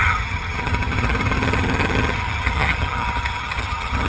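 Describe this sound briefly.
Off-road enduro motorcycle engine under way, revving up and down over and over as the throttle is worked over a rough, rocky trail.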